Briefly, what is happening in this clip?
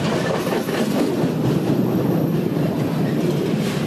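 Loud freight train of autorack cars passing close by, steel wheels rumbling and clacking over the rails without a break.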